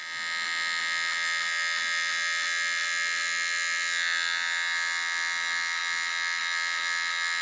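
M-PRO electric hair clipper running, a steady buzz as it cuts short hair on the side of the head.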